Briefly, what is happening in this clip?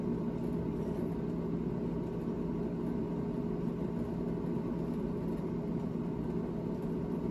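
The evaporator fan of a GE GTH18XCTZRBB refrigerator running with a steady, unchanging drone of several held tones. The owner considers the fan bad.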